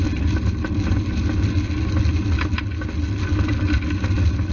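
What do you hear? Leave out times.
Steady low rumble of a small soapbox-style cart's wheels rolling on asphalt, mixed with wind buffeting the onboard microphone, with a few brief knocks from jolts over the road.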